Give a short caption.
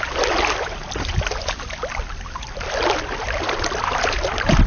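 Water splashing and sloshing around a swimming dog, heard close up from a camera mounted on the dog's head.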